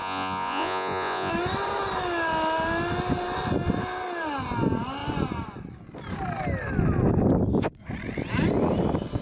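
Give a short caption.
Electric ducted fan of a Durafly de Havilland Vampire model jet whining, its pitch wavering up and down with the throttle.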